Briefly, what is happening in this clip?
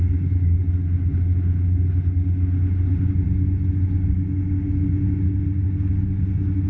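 A road vehicle's engine running at a steady cruising speed, a constant low drone with wind and road noise, heard from a camera mounted on the moving vehicle.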